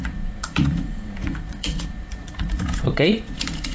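Computer keyboard keystrokes: a handful of irregular, separate key clicks, over a low steady hum.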